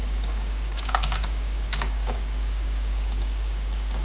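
Scattered keystrokes on a computer keyboard: a cluster of clicks about a second in, a couple more near the middle and a few faint ones later, over a steady low hum.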